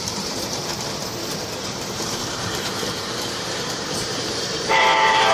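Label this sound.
model train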